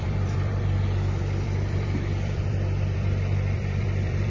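A 1960 Citroën ID19's engine idling steadily, a constant low hum with no change in revs.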